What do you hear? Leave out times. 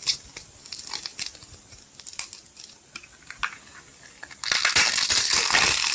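Hands squeezing and tearing apart blue clay coated in gold glitter flakes, making crinkly tearing and crackling.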